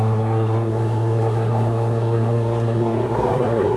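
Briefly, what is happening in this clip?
Mk2 Ford Focus ST's 2.5-litre turbocharged five-cylinder engine heard from inside the cabin under hard track driving.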